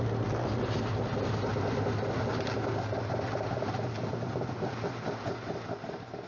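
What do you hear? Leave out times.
Arctic Cat snowmobile engine running inside an enclosed trailer, a steady low drone with the haze of exhaust smoke of a warming two-stroke.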